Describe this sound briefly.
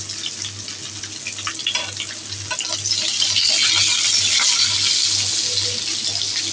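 Breaded goat chops deep-frying in hot oil.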